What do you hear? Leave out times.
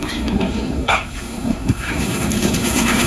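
A few short, sharp clicks and taps from handling a spice container while parsley flakes are shaken over raw chicken drumsticks, over a faint steady hum.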